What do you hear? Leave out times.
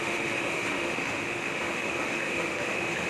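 Laminated sheet separator machine running: a steady mechanical hum and whir of motor and rollers.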